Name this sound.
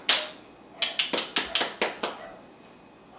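hand clapping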